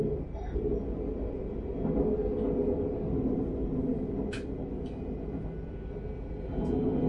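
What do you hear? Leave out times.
Talent 3 electric multiple unit running along the track: a steady rumble of wheels on rail with a motor hum that swells and eases, and a few sharp clicks.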